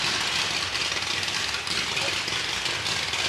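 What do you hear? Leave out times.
Fireworks crackling in a dense, continuous stream of tiny pops over a steady low rumble.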